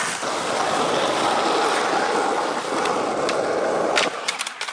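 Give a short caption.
Skateboard wheels rolling on concrete.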